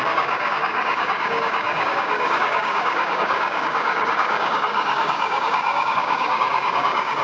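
Model steam locomotive running past with its train, a steady whirring of its motor and gears with wheels rolling on the track.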